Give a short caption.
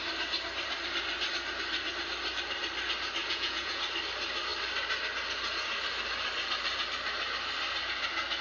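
Grand Trunk Western 4-8-4 steam locomotive and its train of freight cars passing on a runby: a steady, dense clatter of exhaust and rolling cars. It is heard as played back through a screen's speakers, with little bass.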